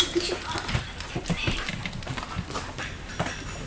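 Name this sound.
dog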